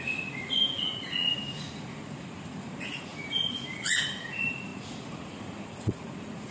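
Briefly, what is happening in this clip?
Cockatiel singing to its reflection: phrases of short clear whistled notes, repeated with small pauses, with a few sharper chirps among them.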